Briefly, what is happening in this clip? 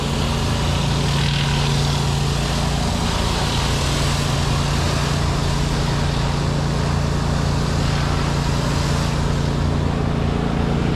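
A pressure-washing rig's gas engine runs at a steady speed, a constant drone, with the hiss of water spray over it.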